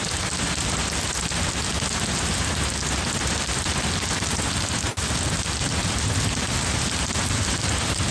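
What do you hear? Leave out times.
Steady rain falling on wet paving and garden plants: an even hiss with many small, sharp drop ticks scattered through it.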